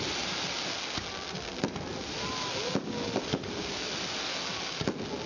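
Fireworks display with aerial shells bursting overhead: sharp bangs about once a second over a steady crackling hiss of burning stars.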